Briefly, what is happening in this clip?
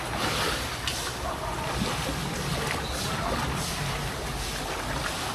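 Footsteps wading through ankle-deep floodwater on a paved street.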